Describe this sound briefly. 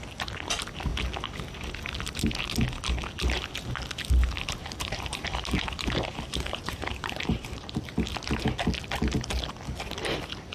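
A dog eating soft food from a bowl right at a microphone: chewing and licking with many small clicks.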